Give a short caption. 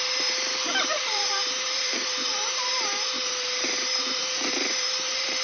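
Electric hand mixer running steadily at medium speed, its beaters whirring through cake batter in a plastic bowl to beat it smooth: a steady motor whine with a high hiss.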